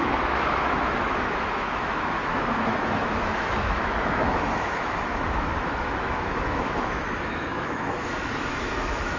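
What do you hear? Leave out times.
City street traffic: cars and trams passing on a wide avenue.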